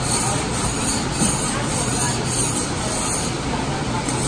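Metal spatula scraping back and forth across a hot steel teppanyaki griddle during cleaning, about two hissing strokes a second, stopping a little before the end.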